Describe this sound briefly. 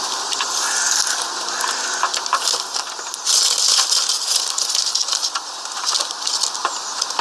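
European greenfinches pecking at a tray of sunflower seeds: a steady run of small sharp clicks and taps as beaks crack seeds and husks rattle on the tray, with a few brief bursts of high bird chirping.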